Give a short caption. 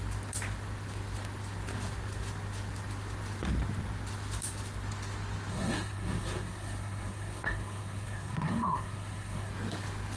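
A steady low electrical hum with scattered clicks and light knocks as wires, a speaker driver and a cardboard speaker box are handled, about six sharp ones in all.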